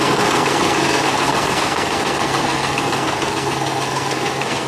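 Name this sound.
diesel locomotive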